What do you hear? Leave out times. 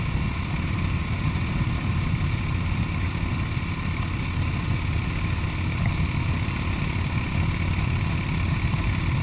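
1929 Harley-Davidson JDH two-cam V-twin engine running steadily at road speed while the motorcycle is ridden.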